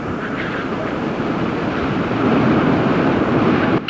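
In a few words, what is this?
wind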